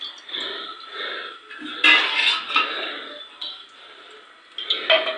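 A steel ladle clinking and scraping against metal pots while cooking oil is ladled into a pressure cooker, with two louder clanks: one about two seconds in and one near the end.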